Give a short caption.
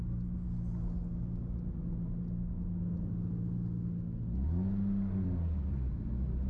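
Big-turbo, straight-piped 2JZ straight-six of a MKIV Toyota Supra cruising at low revs, heard from inside the cabin as a steady drone.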